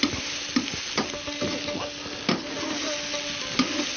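Meat, onion and freshly added carrots sizzling in a hot kazan over an open fire while being stirred, the spatula knocking against the pot about five times.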